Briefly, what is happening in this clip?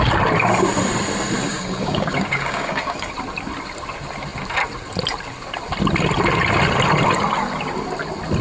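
Scuba breathing through a demand regulator: each breath draws a short hiss of air, and the exhale is a bubbling rush of escaping bubbles.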